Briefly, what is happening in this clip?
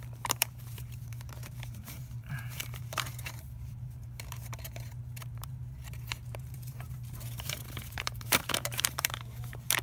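Plastic retail packaging being torn open and crinkled by hand.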